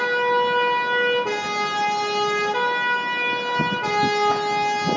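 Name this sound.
fire engine siren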